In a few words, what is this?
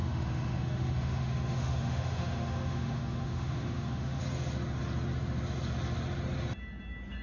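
diesel locomotive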